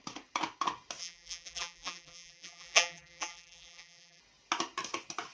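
Metal spoon scraping and tapping yogurt out of a plastic tub into a glass bowl. It makes a quick run of short scrapes and clicks, with one louder tap about two and a half seconds in, then a brief pause and another quick series near the end.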